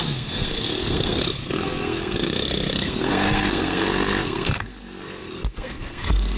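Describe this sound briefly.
Dirt bike engine revving up and down as the throttle is worked through the gears on a rough trail, with knocks and clatter from the bike over bumps.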